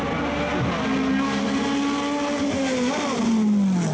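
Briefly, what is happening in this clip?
Audi A4 DTM race car's V8 engine at full throttle, its pitch climbing through each gear and dropping at every upshift, with lifts and blips for corners.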